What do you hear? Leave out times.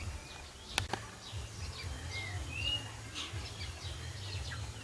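Small birds chirping in short high notes, over a low rumble.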